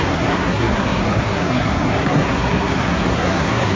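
Fast-flowing snowmelt mountain river rushing over rocks and a pebble bank: a steady, even rush of water.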